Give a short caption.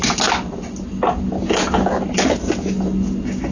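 Irregular clicks and light knocks of a plastic coffee maker's housing and a switch wire connector being handled while the wire is worked back onto its terminal, over a faint steady hum.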